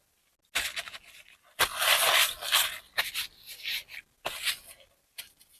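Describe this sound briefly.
Hands being wiped with a paper napkin: short, scattered rustles and rubs.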